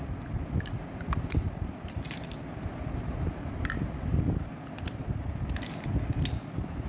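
Plastic lipstick tubes being handled: scattered light clicks and taps of the cases over a steady low rumble.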